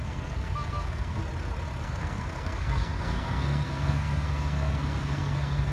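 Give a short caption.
A big fire-rescue truck's engine rumbles as it goes by slowly.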